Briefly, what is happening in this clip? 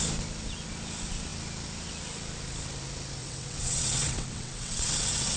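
Electric RC car with drift tires sliding across asphalt.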